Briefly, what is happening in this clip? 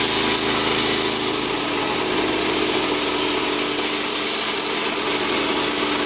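Portable bandsaw sawmill running, its engine driving the band blade through a black cherry log in a steady cut.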